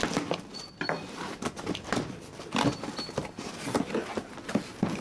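A knife slitting the packing tape on a cardboard box, then the cardboard flaps pulled open, with irregular crackles and scrapes of cardboard.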